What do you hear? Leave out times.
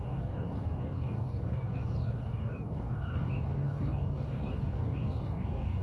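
Small birds chirping over a steady low background rumble.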